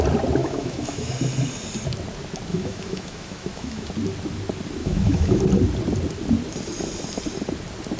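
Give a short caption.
Scuba diver breathing through a regulator underwater.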